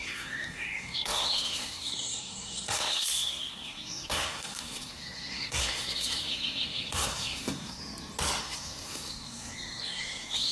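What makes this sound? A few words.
wooden pole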